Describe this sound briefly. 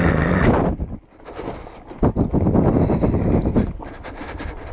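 Zero FX electric motorcycle rolling over loose rock and gravel.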